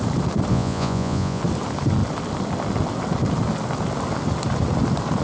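Heavy rain of a sudden downpour, a steady hiss with scattered drops striking close by as sharp ticks and irregular low thumps.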